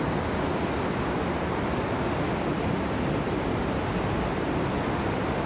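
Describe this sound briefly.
Steady, even rush of ocean surf, with no single wave crash standing out above it.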